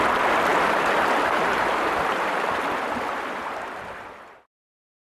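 Shallow river running over rocks and stones, a steady rush of water that fades out and stops about four seconds in.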